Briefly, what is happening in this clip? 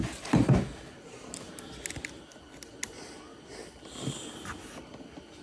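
Hand-tool work on a motorcycle handlebar grip: clicks and knocks of a 3 mm Allen key and hands working the grip.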